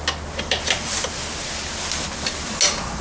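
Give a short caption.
Irregular sharp metallic clicks of an Allen key on the exhaust mounting bolts as they are cranked down, about ten in all.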